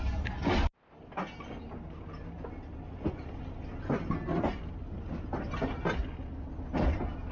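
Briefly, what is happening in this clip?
Passenger train rolling slowly over rail joints and points as it tries to pick up speed: irregular heavy metallic clanks, like a hammer striking heavy iron, over a steady low rumble.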